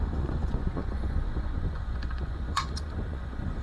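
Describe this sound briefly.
A steady low hum underneath a handful of short, sharp clicks and taps as thin wooden deck-plank strips are cut and handled at the bench.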